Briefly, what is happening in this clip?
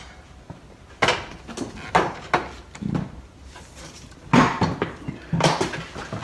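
Sharp metal clanks and knocks, about seven strong ones with lighter rattles between, from a steel drywall lift being lowered and handled after a ceiling panel has been screwed up.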